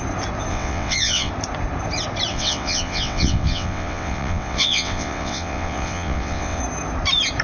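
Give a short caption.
Rose-ringed parakeet calling in bursts: sharp falling squawks and fast runs of clipped chirping notes.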